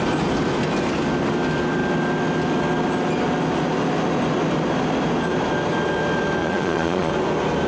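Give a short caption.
Cummins ISC six-cylinder diesel engine of a Dennis Dart SLF bus running steadily at speed, heard from the saloon near the rear, with road noise and a steady high whine over the engine note.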